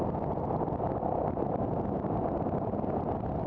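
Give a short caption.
Car driving: steady road and engine noise.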